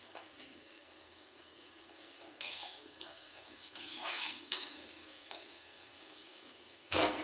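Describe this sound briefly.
Chopped onions and green chillies sizzling in hot oil in a kadhai while being fried until browned. A metal slotted spatula scrapes and clinks against the pan at irregular intervals.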